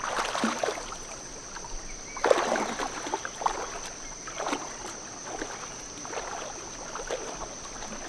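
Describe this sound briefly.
Steady high-pitched chorus of cicadas.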